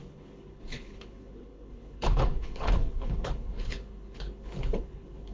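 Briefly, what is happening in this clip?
Cats pouncing at a laser dot, their paws and bodies knocking against a board wall and window sill.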